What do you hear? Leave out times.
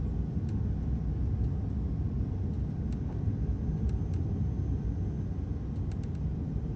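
Airbus A380 cabin noise heard from a seat over the wing on final approach: a steady low rumble of airflow and engines.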